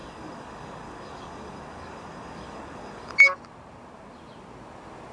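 Garden ambience: a steady background hiss with faint, distant small birds chirping now and then. About three and a half seconds in comes one loud, short, sharp sound, a click and then a brief pitched note.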